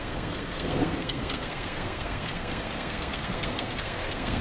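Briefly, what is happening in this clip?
Steady heavy rain in a windy storm.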